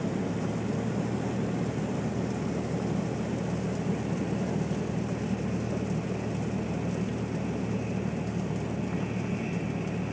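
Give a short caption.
Cabin noise of a single-engine propeller light airplane during a smooth landing and rollout: the engine runs steadily at low power under a steady rush of air and rolling noise, with no thump at touchdown.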